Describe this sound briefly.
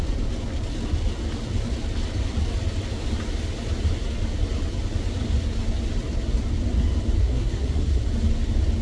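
Steady road and engine rumble inside a car's cabin at motorway speed, with an even hiss from wet tyres and rain over it.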